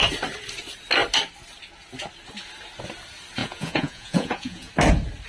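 Bowls and chopsticks clinking and knocking at a meal: a scattering of sharp clicks, with one loud knock near the end.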